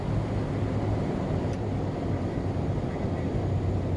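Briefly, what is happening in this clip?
Flight-deck noise of an ATR 72-600 turboprop on its landing roll: a steady rumble of the engines and the wheels on the runway.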